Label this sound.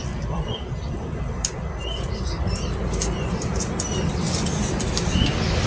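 birds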